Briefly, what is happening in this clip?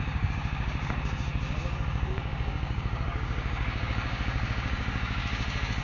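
A small engine idling steadily, with an even, fast low pulse that does not change.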